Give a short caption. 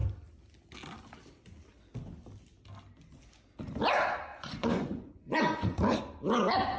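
Portuguese Water Dog puppy barking in bursts.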